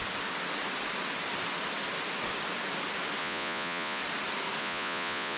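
Steady hiss of falling rain, even and unbroken.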